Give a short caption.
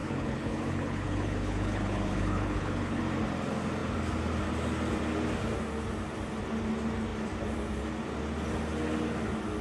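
Toyota forklift's engine running, its pitch wavering as it drives and works.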